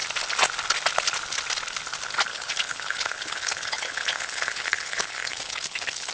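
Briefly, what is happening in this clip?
An egg frying in hot oil in a steel wok.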